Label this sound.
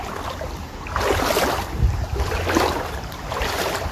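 footsteps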